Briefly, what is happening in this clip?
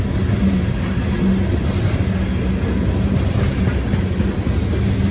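Freight train of coal hopper cars rolling past close by: a steady rumble of steel wheels on rail, with a few brief sharper sounds standing out now and then.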